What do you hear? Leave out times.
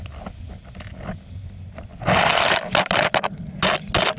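Underwater action camera in its waterproof housing being reeled up from a shingle seabed on a fishing line.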